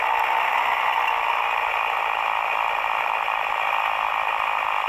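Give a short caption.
Steady whir of a radio-controlled model plane's electric motor and propeller, holding one even pitch.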